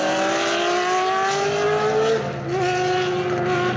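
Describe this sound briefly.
Lola T280's Cosworth DFV V8 race engine passing and accelerating hard away through the gears.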